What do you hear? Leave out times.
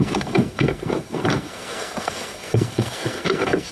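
Hands working at a car's manual gear lever and centre console: scattered clicks, knocks and rustling as the locating pins are pulled out and the shift boot and plastic trim are fitted back in place.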